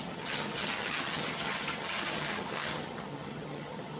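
A plastic bag crinkling and rustling in a series of crackly bursts as it is handled, dying away near the end, over a steady low hum.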